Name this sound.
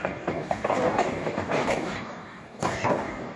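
wrestling ring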